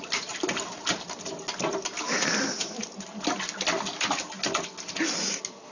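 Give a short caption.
A dog splashing and pawing at the water in a toilet bowl with its head down in it.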